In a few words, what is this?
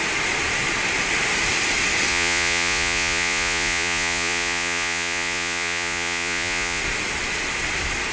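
wind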